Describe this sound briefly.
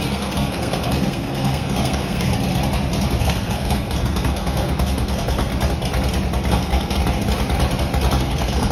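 Fuel-injected 600-cubic-inch big-block Chevrolet V8 running steadily at low revs on an engine dynamometer.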